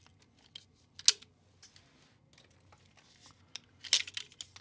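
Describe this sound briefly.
Hand-held all-in-one keystone termination tool squeezed onto a network keystone jack, pressing all eight conductors in at once: scattered sharp clicks and plastic rattles.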